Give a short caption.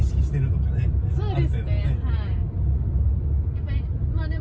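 Cabin noise inside a moving Toyota HiAce van: a steady low rumble of engine and road while it drives, with people talking quietly over it.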